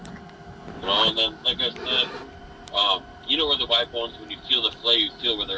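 Speech only: a man talking, starting about a second in, with no other clear sound.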